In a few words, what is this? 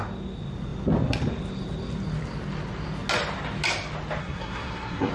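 spatula on wok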